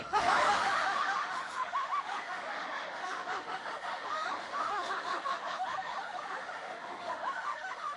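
A laugh track: many people laughing together, loud at first and then fading gradually.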